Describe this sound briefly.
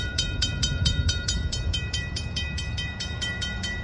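Freight cars of a long, slow intermodal train rumbling over a level crossing.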